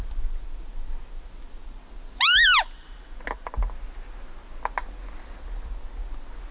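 A Clausen roe deer call is blown once, about two seconds in: a short, high squeak that rises and falls. It imitates a roe doe's contact call to lure a buck during the rut. A few faint short ticks follow.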